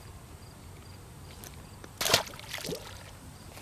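A released largemouth bass splashing into shallow water about halfway through, followed by a couple of smaller splashes.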